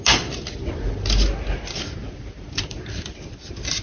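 Gorilla-pod tripod's plastic ball-jointed legs being bent open by hand, the joints giving a few faint clicks ('tak'), the sharpest about a quarter second in.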